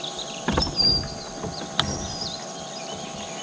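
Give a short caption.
Ambient sound aboard a fishing kayak: a faint steady hum with a few soft knocks and faint chirps.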